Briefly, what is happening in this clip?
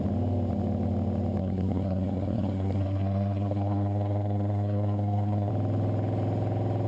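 540-cubic-inch big-block Chevy V8 running as the 1967 Chevrolet C10 drives, heard from beneath the truck with its exhaust and road noise.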